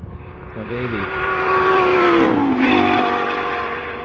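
High-performance sports car passing at speed: the engine note builds to its loudest about two to three seconds in, its pitch drops as it goes by, and then it fades away.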